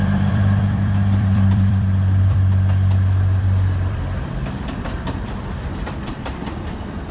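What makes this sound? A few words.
diesel locomotive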